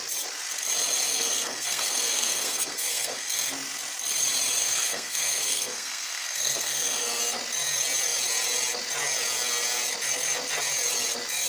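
Electric angle grinder grinding and sanding the steel of a truck's hood panel. It runs steadily and eases off briefly about six and a half seconds in.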